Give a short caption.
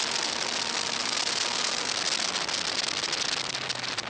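Inside an autocross car's cabin.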